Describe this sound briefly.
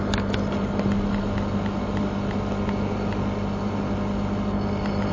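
Steady low electrical hum from running aquarium equipment, with a few faint clicks.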